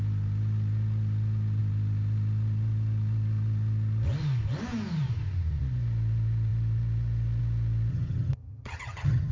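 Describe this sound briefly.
Kawasaki Ninja 1000SX's inline-four engine, running through a Black Widow slip-on silencer with its baffle fitted, idling steadily just after its first start on the new exhaust.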